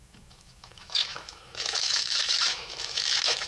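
Foil Pokémon booster pack wrapper being torn open and crinkled, with many small crackles, starting about a second in after a near-silent pause.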